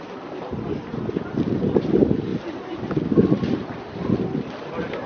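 Wind buffeting the microphone in irregular gusts, with people's voices faintly in the background.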